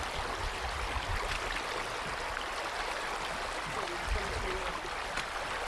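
Shallow river running steadily over stones and rocks at a ford, an even rushing burble of water.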